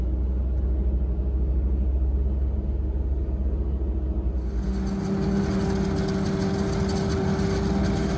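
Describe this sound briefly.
Heavy diesel farm machinery running steadily.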